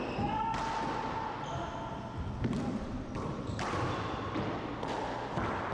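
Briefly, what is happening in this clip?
Paddleball doubles rally in an enclosed court: the rubber ball cracks off paddles and walls again and again, each hit echoing, with sneakers squeaking on the hardwood floor in between.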